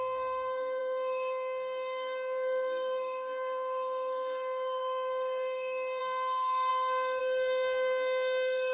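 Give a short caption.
American Signal T-128 rotating electromechanical siren sounding a steady, unwavering tone during a scheduled warning-system test.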